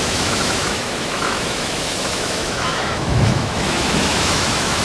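Ocean surf breaking and washing against a lava-rock shore: a steady rushing hiss that swells twice, with a low thump of a wave striking the rock about three seconds in.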